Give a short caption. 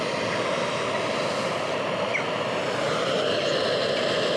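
Jetboil MiniMo canister gas stove burning steadily under a pot of water, a continuous rushing hiss as it heats toward the boil.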